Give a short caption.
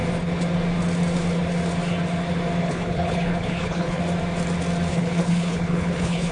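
Pressed baking soda crumbled and rubbed between fingers, giving many faint, soft gritty crunches as the powder breaks and sifts. A steady low hum runs under it and is louder than the crunching.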